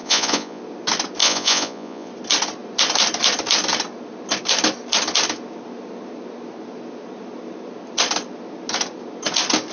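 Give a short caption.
1956 Smith-Corona Silent Super manual portable typewriter being typed on: quick runs of key strikes in bursts, broken by short pauses.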